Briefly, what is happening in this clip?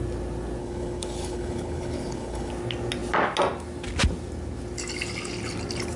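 Kitchen handling sounds while a turmeric face mask is mixed.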